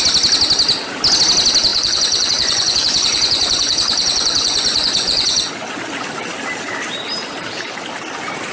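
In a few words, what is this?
songbird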